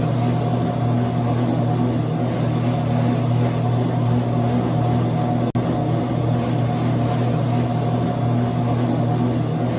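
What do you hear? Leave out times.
Motorized treadmill running steadily: a constant mechanical hum and whir.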